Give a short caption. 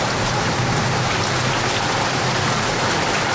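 Heavy rain falling steadily, swelling and easing several times.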